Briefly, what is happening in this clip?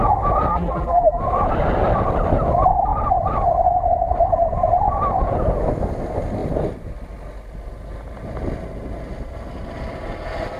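Off-road vehicle engine running under a heavy low rumble.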